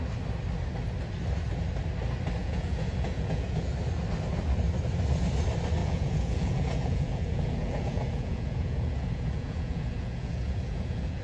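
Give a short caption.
Covered hopper cars of a freight train rolling past: a steady, loud low rumble of steel wheels on rail that grows slightly louder.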